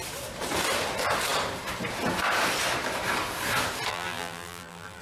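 Long cardboard box of plastic wind deflectors being handled: a few scraping, rustling bursts, the loudest about two and a half seconds in, quieter near the end.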